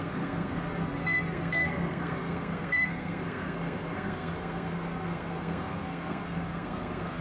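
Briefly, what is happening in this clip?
Steady low hum of a preheated IFB convection microwave oven running.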